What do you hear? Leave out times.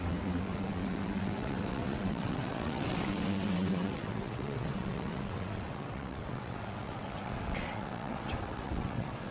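Steady street traffic noise.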